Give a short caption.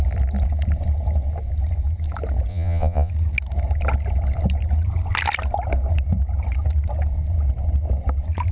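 Muffled low rumble and gurgling of water around a camera held under the surface by a capsized RS800 skiff.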